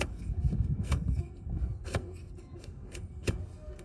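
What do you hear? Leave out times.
Long-handled hoof paring blade shaving horn from a donkey's hoof.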